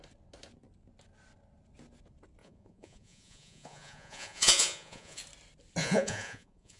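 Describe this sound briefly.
Small metal clinks and clanks as a go-kart wheel with an aluminium rim is handled onto its hub and its bolts are fitted.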